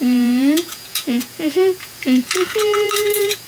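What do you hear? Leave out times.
A person humming a series of short held notes with closed mouth, some sliding up or down in pitch, with pauses between them.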